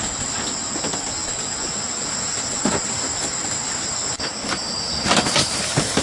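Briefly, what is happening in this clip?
Insects, typical of crickets, shrilling steadily at two high pitches. Over them come scattered runs of sharp knocks and taps.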